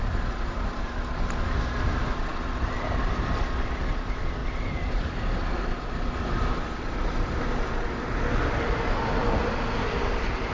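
Motorcycle riding at speed: steady, loud wind rush over the microphone and road noise, with a faint engine hum underneath.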